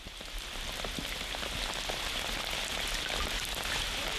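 Steady rain falling on the surface of a slow forest river: a dense hiss of drops with many small, distinct splashes. It swells up over the first second.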